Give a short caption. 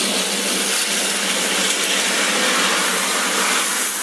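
Steady whirring and hissing of bakery machinery, from a motor-driven paddle mixer stirring batter in a stainless steel tank and a wafer-baking press at work.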